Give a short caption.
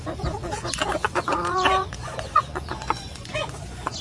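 Chickens clucking and calling.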